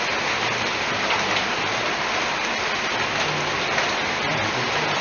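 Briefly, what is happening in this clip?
Steady hiss with many fine crackles, like rain falling.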